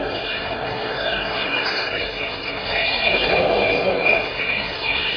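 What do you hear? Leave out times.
Jungle ambience: bird calls and insect chirps over a rushing noise bed.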